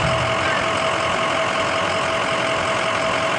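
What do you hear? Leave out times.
Parked Ford E-Series ambulance idling: a steady engine and blower hum with a constant whine over it.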